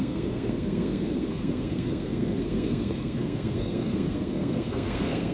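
Small portable stove's flame running under a glass flask of water, a steady low rumble while the water heats to the point of making steam.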